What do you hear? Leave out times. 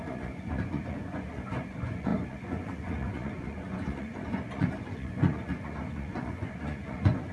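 Primus P6 commercial washing machine in the wash phase of a 95 °C boil wash: the drum motor runs steadily while the wet laundry tumbles and sloshes in sudsy water, with irregular thuds as the load drops.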